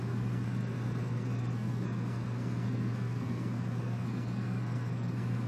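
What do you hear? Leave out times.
Steady mechanical hum with an even hiss from a running kitchen appliance motor.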